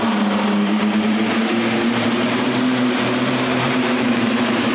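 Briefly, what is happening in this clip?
Light limited super stock pulling tractor's turbocharged diesel engine running at full power under load.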